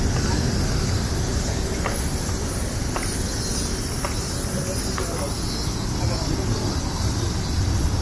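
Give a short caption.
Steady high shrilling of insects over a low rumble of city traffic, with a few faint clicks.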